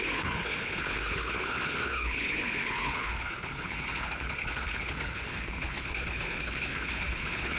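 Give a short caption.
Off-road motorcycle engine running as the bike is ridden, its revs rising and falling, with irregular low rumbles throughout.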